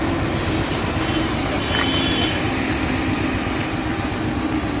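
A vehicle engine running steadily, a low rumble with an even hum. A brief faint high trill comes about two seconds in.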